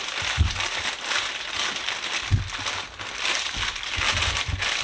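Zip-top plastic bag crinkling steadily as raw chicken pieces inside are kneaded by hand to coat them in Cajun seasoning, with a few dull low thumps.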